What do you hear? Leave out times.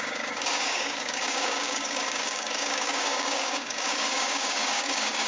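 John Deere STX30 riding mower's engine running steadily.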